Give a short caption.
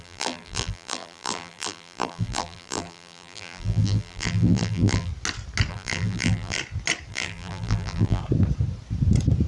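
Footsteps of a person walking on dry packed dirt.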